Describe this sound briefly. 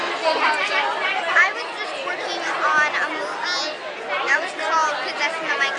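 Overlapping talk: people speaking over the chatter of a crowd.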